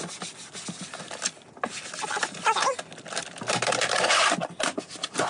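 Handling noises in a drawer: makeup palettes clicking and knocking as they are shifted, with a loud rustling rub a bit under a second long about three and a half seconds in as a wipe is rubbed over the drawer's bottom, then a sharp click.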